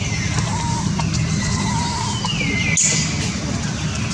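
Steady low background rumble, with a few faint high calls that fall in pitch and a sharp click about three seconds in.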